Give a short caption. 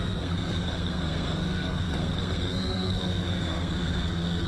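Quadcopter with four 2212 1000 kV brushless motors and unbalanced propellers, heard from its onboard camera.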